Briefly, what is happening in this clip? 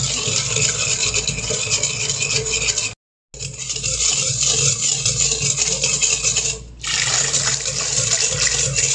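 Wire whisk beating liquid in a stainless steel mixing bowl: a fast, continuous scratchy swish and rattle of the wires against the metal.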